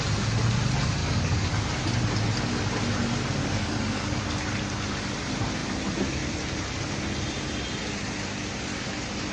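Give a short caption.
Steady rush and spatter of water in koi holding tanks.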